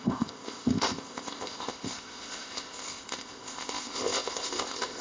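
Plastic shrink wrap on a Blu-ray steelbook being picked at and crinkled by fingers. A few faint clicks come in the first two seconds, then soft crinkling builds near the end.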